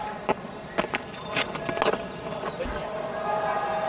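Cricket stadium ambience between commentary lines, with a few scattered claps and one loud, sharp knock about two seconds in.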